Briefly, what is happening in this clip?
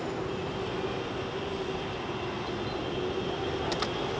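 City traffic noise: a steady rumble of vehicles with a constant low hum, slowly growing louder, with a couple of faint clicks.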